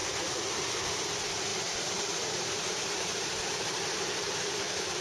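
Waterfall pouring over rock into a churning pool: a loud, steady rush of falling water.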